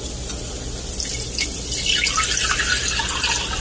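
Beef broth mixture poured from a glass measuring cup into a stainless steel saucepan: faint splashing and trickling that starts about a second in and grows in the second half.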